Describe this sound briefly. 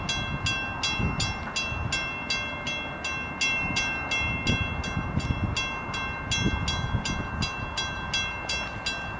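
A grade-crossing warning bell rings steadily with a fast, even beat as an Amtrak diesel locomotive approaches.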